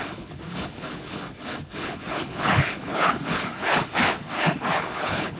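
Terry cloth with WD-40 rubbed back and forth over a car seat cover to wipe off wax china-marker lines: a soft rubbing swish in uneven strokes.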